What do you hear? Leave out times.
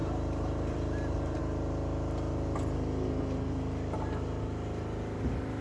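A steady engine drone.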